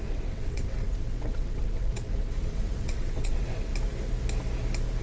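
Computer mouse clicking, a dozen or so short sharp clicks at an irregular pace of roughly two a second, as Street View is stepped along a road. A steady low hum runs underneath.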